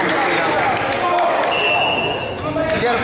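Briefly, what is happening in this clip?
Volleyball being served and hit during a rally in a gymnasium: sharp hand-on-ball smacks and ball bounces, over steady, indistinct chatter and calls from players and onlookers that echo in the hall.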